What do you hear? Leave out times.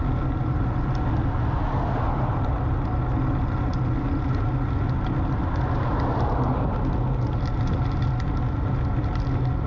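Steady, loud wind rush with a low rumble over the microphone of a road bike on the move, with a few brief swells in the noise.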